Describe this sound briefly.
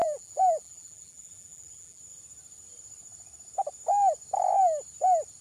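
Spotted dove cooing.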